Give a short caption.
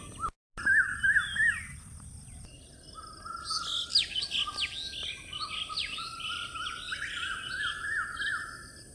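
House sparrows chirping.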